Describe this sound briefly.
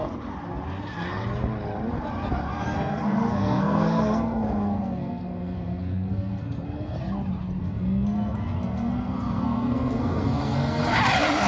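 Drift cars' engines revving hard, pitch swinging up and down with throttle and gear changes, with tyres screeching as the cars slide sideways.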